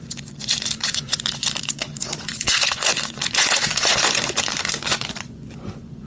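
Foil wrapper of an Upper Deck hockey card pack being torn open and crinkled by hand, a dense crackling that is loudest in the middle, with one sharp crack about two and a half seconds in, then dying away.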